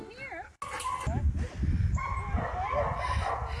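Young Labrador-mix dog giving short, high whines and yips while playing, over a low rumble.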